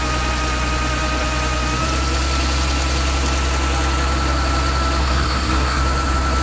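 Kubota Harvest King combine harvester's diesel engine running steadily while its unloading auger pours threshed paddy into a sack, a steady high whine over a low hum.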